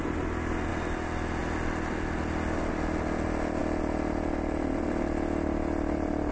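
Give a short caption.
Honda Cross Cub JA45's single-cylinder four-stroke engine running through a Yoshimura exhaust, cruising steadily at low speed. The engine note holds nearly even throughout.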